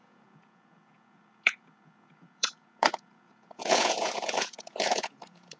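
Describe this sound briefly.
Crackling and crunching handling noise close to the microphone: three sharp cracks.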